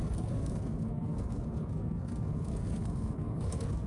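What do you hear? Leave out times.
A car driving along, its engine and tyre noise a steady low rumble.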